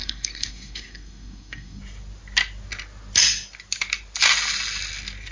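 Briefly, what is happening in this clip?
Small diecast toy cars clicking and clinking against each other and a hard surface as they are handled, with scattered sharp clicks and a few longer stretches of rattling.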